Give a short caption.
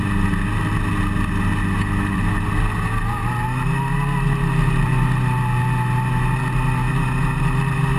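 Open-wheel dirt race car's engine, heard from the car itself, running at low speed as the car rolls slowly.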